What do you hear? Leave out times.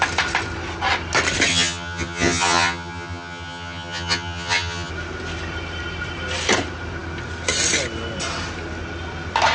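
Steel serving spoon and stainless steel plates clinking, knocking and scraping against a large steel vessel and counter as biryani is dished out. The clatter comes irregularly, over a steady low hum.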